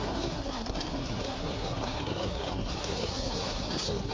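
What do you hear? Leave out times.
Wind buffeting the microphone: a steady, dense rushing noise.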